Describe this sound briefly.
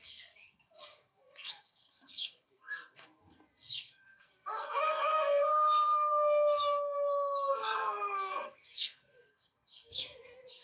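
A rooster crowing.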